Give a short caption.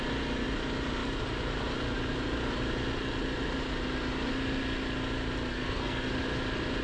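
Kawasaki KLX300's single-cylinder four-stroke engine running steadily while the bike rides along a dirt road.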